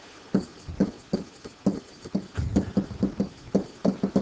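Pen stylus tapping and clicking against a writing surface as a short phrase is handwritten: an irregular run of light, quick taps, several a second.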